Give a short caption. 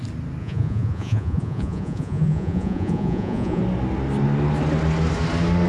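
A motor vehicle approaching on the road, its engine growing steadily louder throughout.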